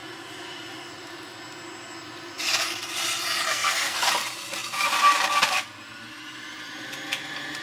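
Breville JE98XL centrifugal juicer running at low speed with a steady motor whine. About two and a half seconds in, kale pushed down the feed chute is shredded against the spinning cutting disc, a loud rough grinding that lasts about three seconds before the motor settles back to its steady run. A couple of light clicks come near the end.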